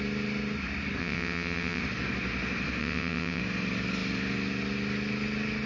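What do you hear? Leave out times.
Yamaha R1 sport bike's inline-four engine running steadily while being ridden. Its pitch drifts gently up and down.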